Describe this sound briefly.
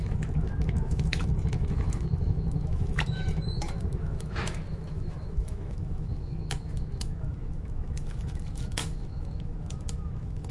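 Raw chicken pieces, sliced onion and spices being added by hand to an aluminium pot of water: scattered clinks and knocks of a steel plate and bowl against the pot, with small splashes, over a steady low rumble.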